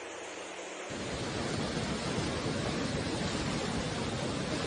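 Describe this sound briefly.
Fast floodwater rushing through a street: a steady, loud rush of churning water.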